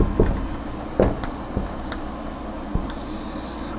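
Dry-erase marker drawing on a whiteboard, a few light taps, then a high squeak of the marker pulled along a line about three seconds in. Under it is the steady low hum of a room air conditioner left running.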